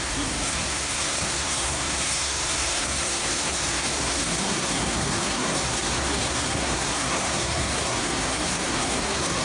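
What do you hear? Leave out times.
Istobal M12 rollover car wash running.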